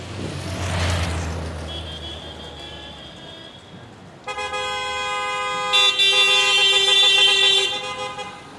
Marseille - Boulevard Michelet
Demi finale Euro 2016 - France/Allemagne
fin de match